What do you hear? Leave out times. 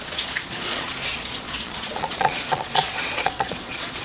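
Four-week-old Gordon Setter puppies lapping and chewing soft food from a shallow dish: a fast, irregular run of clicks and smacks.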